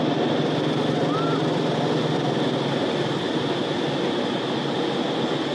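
Steady outdoor background noise with a constant high-pitched drone over it, and a short rising chirp about a second in.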